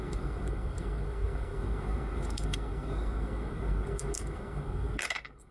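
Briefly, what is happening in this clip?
Small scattered clicks and light taps of a small screwdriver and plastic model-kit wheel parts being handled and fitted.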